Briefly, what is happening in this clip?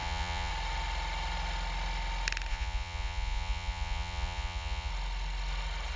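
Motorcycle cruising at steady road speed: the engine's even whine over a heavy low rumble of wind on the microphone.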